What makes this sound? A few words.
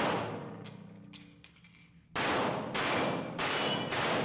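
pistol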